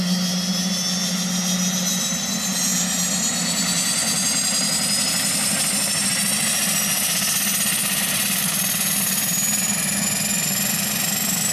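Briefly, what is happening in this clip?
Allison 250-B17C turboprop engine of a Maule MX-7-420 running on the ground, its propeller turning.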